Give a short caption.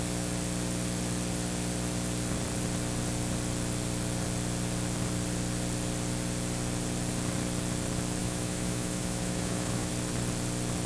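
Steady electrical hum with a faint hiss from the playback of a blank tape.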